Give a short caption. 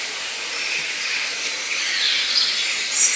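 Forest ambience: many birds chirping and calling over a steady insect hiss.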